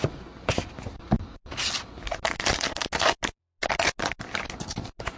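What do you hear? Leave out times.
Trading cards and a pack wrapper handled by hand.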